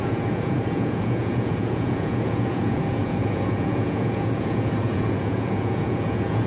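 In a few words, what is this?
diesel locomotive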